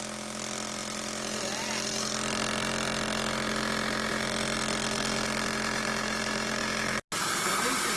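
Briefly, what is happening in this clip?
Old electric hand sander running steadily, shaking a clamped stainless steel tray of hot water and degreaser, so the tray and liquid buzz and rattle as a makeshift ultrasonic-style parts cleaner.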